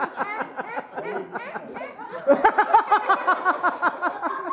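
Children laughing, a rapid run of short, high-pitched laughs that grows louder about two and a half seconds in.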